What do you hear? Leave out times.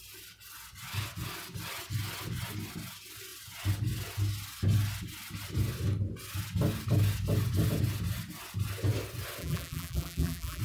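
Whiteboard duster rubbing marker ink off the board in rapid repeated strokes.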